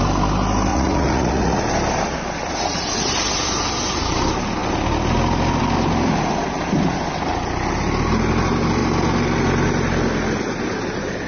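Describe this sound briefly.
Diesel engine of a JCB backhoe loader working while loading, revving up and down again and again, with a tractor's diesel engine running alongside.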